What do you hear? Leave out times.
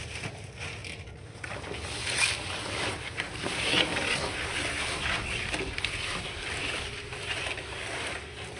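A man crawling through a narrow sheet-metal ventilation duct: clothes, knees and shoes scraping and knocking against the metal walls, over a steady low rumble.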